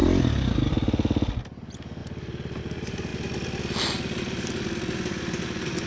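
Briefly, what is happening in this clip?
Dirt bike engine idling close by, loud and steady.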